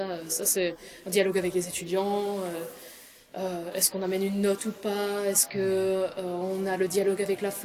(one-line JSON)
{"title": "Centre, Ottignies-Louvain-la-Neuve, Belgique - Social elections", "date": "2016-03-24 14:10:00", "description": "Hélène Jané-Aluja is the main representative of a social list called Cactus Awakens. This list defends students rights nearby the rector. Hélène describes in great details the list belief, and her personal involvement. Interview was made in a vast auditoire with reverb, it wasn't easy ! As she explains, there's no place to talk without a beer and a free-access social local would be useful.", "latitude": "50.67", "longitude": "4.61", "altitude": "115", "timezone": "Europe/Brussels"}